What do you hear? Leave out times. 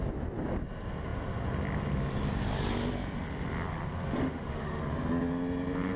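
Yamaha YZ125 two-stroke motocross engine being ridden at low to moderate speed, its pitch rising and falling several times with the throttle, heard from a helmet-mounted camera with rushing wind.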